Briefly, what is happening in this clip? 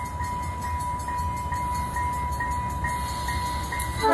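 Two GE B23-7 diesel locomotives approach and pass close by, their engines rumbling louder as they near.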